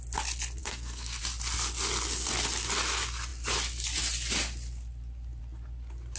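Plastic shrink-wrap crinkling and tearing as it is peeled off a CD album, with a few sharp clicks in the first second. The handling turns quieter for the last couple of seconds.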